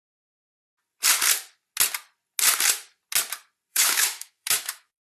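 Six sharp gunshot-like bangs, several of them doubled, about two-thirds of a second apart, each dying away quickly.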